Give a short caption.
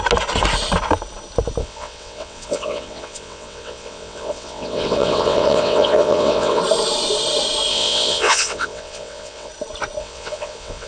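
Scuba diver breathing through a regulator underwater.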